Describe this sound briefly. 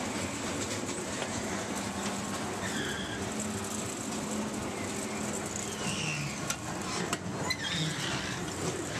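Carnival ride running, heard from a rider's seat in its caged car: a continuous mechanical rumble and rattle with a steady hum underneath. Short high squeals come and go throughout.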